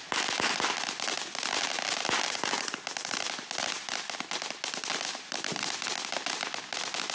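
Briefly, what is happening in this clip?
Ground fountain firework spraying sparks: a dense, continuous crackle of rapid sharp pops over a high hissing rush.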